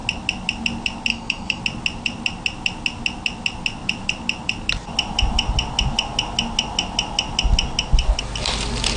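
Ticking of the restored 1920s Longines watch's mechanical movement, crisp and very regular at about five ticks a second. About eight seconds in, the ticking stops and a few sharp clicks and a faint rustle follow, from tweezers and a small plastic bag being handled.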